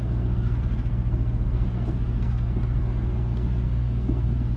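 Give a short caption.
Diesel engine of a loaded Dongfeng log truck running steadily under load at low speed, a deep constant drone, as the truck crawls up a steep rocky track.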